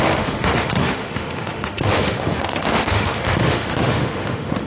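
Fireworks exploding overhead: a rapid string of loud booms, the heaviest right at the start and about two seconds in, with crackling between them.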